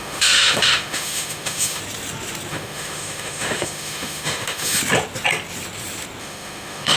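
Metal spoon clinking and scraping against a small ceramic bowl of mask paste: a short scrape about half a second in, a few light clicks, and one loud sharp click about six and a half seconds in.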